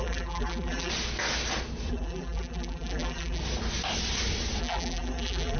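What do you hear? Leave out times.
Dishes and cutlery clinking and clattering.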